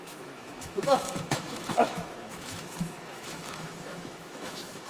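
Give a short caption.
Occasional dull thuds of boxing gloves landing, with short shouts from ringside over a quiet arena.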